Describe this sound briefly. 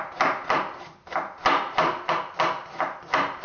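Chef's knife cutting kohlrabi into julienne strips on a wooden cutting board.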